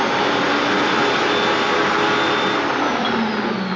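Bosch Universal stand mixer's motor running at high speed, beating egg yolks as sugar is poured in, with a steady whine; near the end the pitch falls and it gets quieter as the mixer slows.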